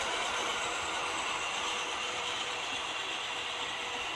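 Model train running on layout track: a steady, dense metallic clatter of wheels on rail and geared drive, easing slightly in the second half.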